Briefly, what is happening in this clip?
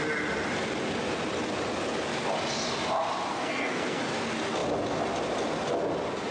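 A Geister Rikscha dark-ride car running steadily along its track: a continuous rolling rumble and rattle from the ride vehicle.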